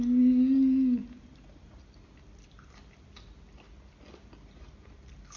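A woman hums a closed-mouth 'mmm' of enjoyment at one steady pitch, about a second long, while chewing a mouthful of food. Faint chewing and mouth clicks follow.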